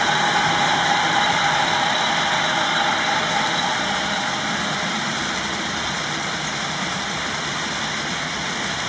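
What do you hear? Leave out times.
Model freight train rolling past on the layout.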